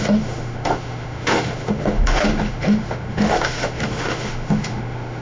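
Hands handling and opening a cardboard trading-card box: irregular light rustles, taps and clicks of the flaps and packaging.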